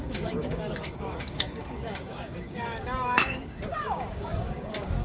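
Spectators talking beside a baseball field, with a sharp crack about three seconds in, a bat hitting a pitched ball, followed by calls and shouts as the ball is put in play.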